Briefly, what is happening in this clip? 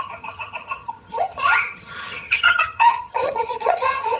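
Baby belly-laughing.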